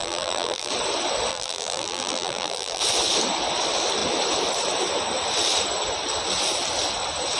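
Rustling of tall grass and undergrowth as a person pushes through it on foot, with several sharper swishes of stems and leaves, one every second or two.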